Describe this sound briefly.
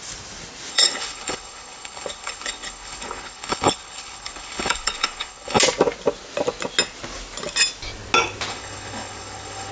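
Wooden spoons knocking and scraping against stemmed glass dessert cups and ceramic bowls: a string of separate sharp clinks and knocks as biscuit crumbs and chopped strawberries are spooned into the glasses.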